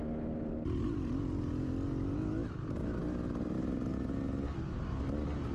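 Beta Xtrainer 300 two-stroke dirt bike engine running under way on a trail, its revs rising and falling unevenly. The rider blames this on its gearing, too jerky in second and too loose in third.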